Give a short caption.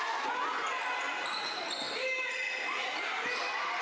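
Live sound of basketball play on a gym floor: the ball bouncing, with voices and other game noise in the echoing hall.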